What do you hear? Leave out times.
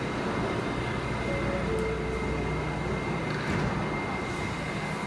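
R188 subway train pulling out of the station. The whine of its electric traction motors rises in stepped tones as it gathers speed, and the running noise grows louder as the cars go past.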